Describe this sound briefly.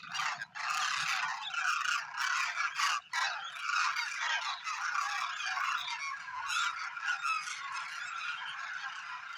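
A large flock of demoiselle cranes calling, with many loud, overlapping trumpeting calls blending into a continuous clamour.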